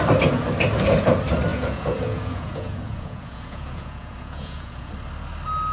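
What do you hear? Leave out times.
Volvo A30E articulated dump truck's diesel engine running under load as the truck drives, its pitch rising and falling repeatedly as it accelerates and shifts.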